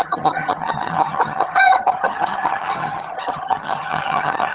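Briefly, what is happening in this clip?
Flock of chickens clucking and chattering steadily.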